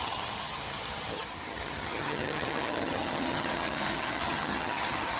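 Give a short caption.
A motor vehicle passing.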